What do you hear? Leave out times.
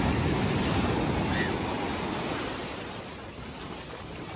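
Ocean surf: waves breaking and foaming water washing up the shore.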